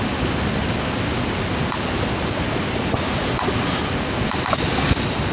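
Computer mouse and keyboard clicks over a faint steady hiss: a few separate clicks, then a quicker run of key presses near the end as typing begins.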